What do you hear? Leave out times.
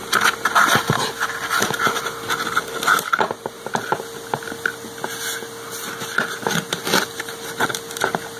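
Shoe packaging being handled.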